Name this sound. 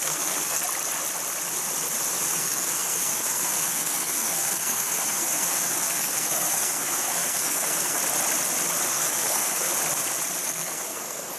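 stream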